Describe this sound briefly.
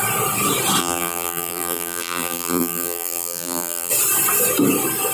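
Six-head boring machine running.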